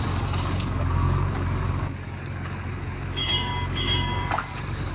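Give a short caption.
JCB 3DX backhoe loader's diesel engine running steadily under load while the backhoe digs and dumps soil and stones into a tractor trolley, with knocks and the rattle of falling earth and rock.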